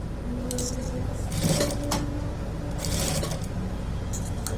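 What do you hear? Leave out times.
Industrial lockstitch sewing machine running in short bursts as it stitches tape onto mink fur, with a hiss of the fur and fabric being fed through.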